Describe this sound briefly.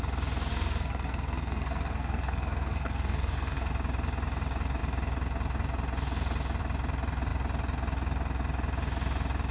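Diesel tractor engine running steadily while the hydraulic tipping trailer raises its bed.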